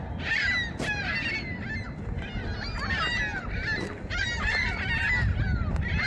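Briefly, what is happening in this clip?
A flock of Canada geese honking, many calls overlapping without a break.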